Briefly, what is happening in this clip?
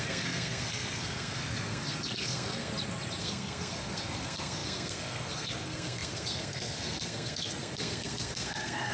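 Outdoor ambience.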